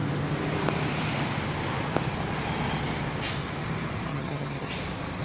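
Steady low hum of a heavy vehicle's diesel engine running, over a constant wash of outdoor noise, with a few faint clicks.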